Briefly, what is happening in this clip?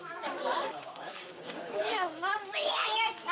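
A group of people talking at once, adults and children.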